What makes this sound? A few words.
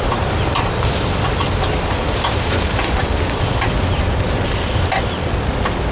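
grill skewers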